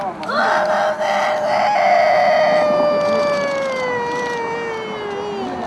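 A woman wailing in grief: one long, high cry that starts about half a second in, holds its pitch, then slowly falls and fades away near the end.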